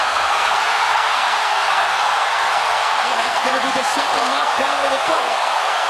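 Large arena crowd cheering in a steady, sustained roar as a boxer is knocked down. A man's voice is heard briefly over the crowd about halfway through.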